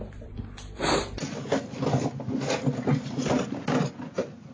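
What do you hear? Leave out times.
Scattered sharp knocks and clicks.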